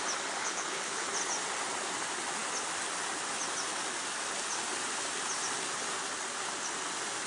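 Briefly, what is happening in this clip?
Small waterfall and burn splashing over rock: a steady rushing of water.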